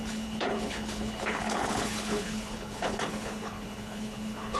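Scattered knocks and clicks in the B-17 Flying Fortress's metal fuselage over a steady hum, which stops about four and a half seconds in. Right at the end a loud, low noise sets in as an engine begins cranking.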